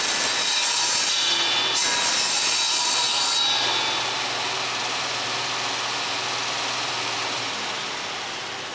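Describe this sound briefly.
SCM Minimax SC3 single-phase sliding table saw starting up, its blade running steadily at speed.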